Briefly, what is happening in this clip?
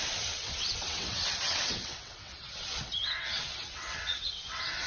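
Dry straw rustling and swishing as it is tossed and spread with a pitchfork, in irregular scoops and shakes, with birds chirping now and then in the background.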